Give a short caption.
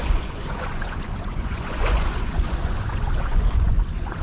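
Wind rumbling on the microphone over the steady wash of shallow, outgoing tidal water, with a few faint ticks.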